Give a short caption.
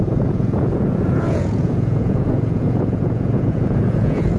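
Motorcycle engine running steadily while riding at road speed, mixed with wind noise on the microphone.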